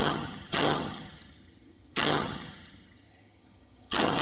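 Gunshots from a CZ Scorpion EVO 9mm: three single shots spaced about a second apart, then three fired in quick succession near the end, each followed by a short echo that dies away.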